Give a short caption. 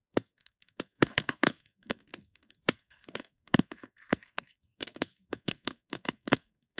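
Wood fire crackling and popping in many sharp, irregular cracks, with spells of hiss from beef and onions searing on a hot stone slab set over the flames.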